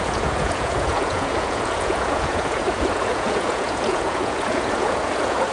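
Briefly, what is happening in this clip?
Forest stream running: a steady, even rush of flowing water.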